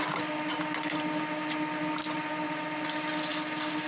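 A few sharp plastic clicks and knocks as a bottle is opened and handled, then used rust-wash solution poured from a plastic tub through a funnel into the bottle, a faint trickle of liquid.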